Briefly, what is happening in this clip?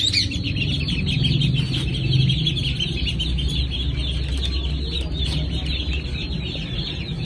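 A group of ducklings peeping continuously, with many rapid high cheeps overlapping, over a steady low rumble.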